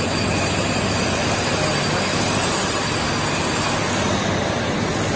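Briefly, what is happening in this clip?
Sanco SHM 11025R CNC horizontal boring mill running.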